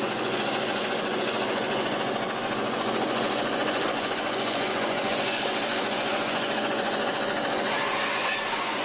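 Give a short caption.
Train of covered hopper wagons rolling slowly past on yard track: a steady rattle and clatter of wheels on rail.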